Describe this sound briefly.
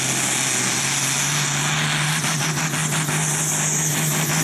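Diesel engine of a sport-class pulling tractor running flat out under load as it drags the weight-transfer sled, a loud steady drone that holds one pitch.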